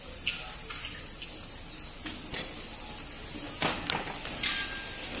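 Room tone of a large hall with a steady low hum and scattered faint knocks and clicks. One sharper knock comes just before three and a half seconds in.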